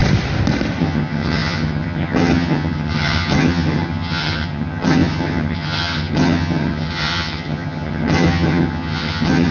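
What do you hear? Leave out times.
Aerial fireworks bursting overhead.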